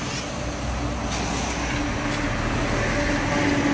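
Heavy truck engine running with a steady low hum, growing louder toward the end.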